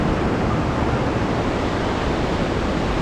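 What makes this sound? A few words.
ocean waves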